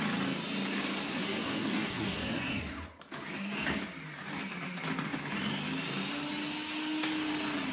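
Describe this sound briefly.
Small electric food processor running, shredding carrots as they are pushed down the feed tube.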